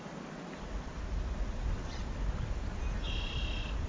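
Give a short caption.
Outdoor creekside ambience.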